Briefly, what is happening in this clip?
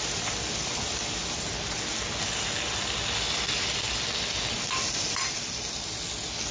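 Pork chops sizzling as they brown in butter in a heavy skillet: a steady frying hiss.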